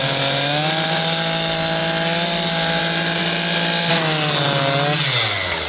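Stihl petrol strimmer with a nylon string head cutting grass, its engine running at steady high revs. Near the end the revs drop away and the pitch falls.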